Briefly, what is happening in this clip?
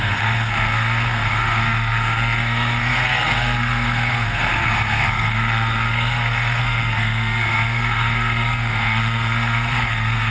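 Lynx Rave RE 600 snowmobile's two-stroke engine running hard on a trail ride, its note dipping and climbing again as the throttle is eased and reopened over the bumps.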